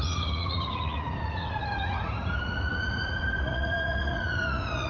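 A faint emergency-vehicle siren wailing. Its pitch falls slowly for about two seconds, jumps back up, then falls slowly again.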